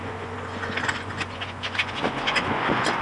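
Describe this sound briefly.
An even rushing noise.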